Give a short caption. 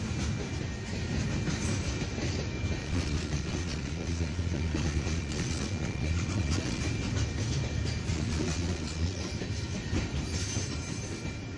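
Freight train cars rolling past close by: a steady rumble with the clickety-clack of wheels over rail joints. A faint thin wheel squeal comes and goes.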